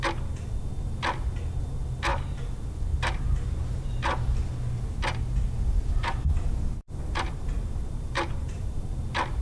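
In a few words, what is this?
clock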